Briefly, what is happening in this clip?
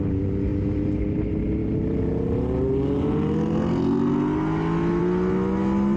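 Motorcycle engine with an aftermarket exhaust, recorded on board while riding: a steady engine note that slowly sags in pitch.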